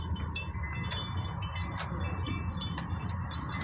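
Steady low rumble of a sightseeing shuttle riding along a road, with many short high clinks and tinkles scattered through it, like loose metal parts or fittings rattling as it moves.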